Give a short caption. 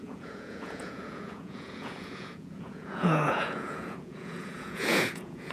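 A person breathing close to the microphone.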